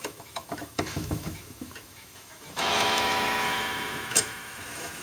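Wall clock chime movement: small clicks and ticking as the minute hand is turned by hand, then about three seconds in a chime rod is struck once and rings, fading slowly.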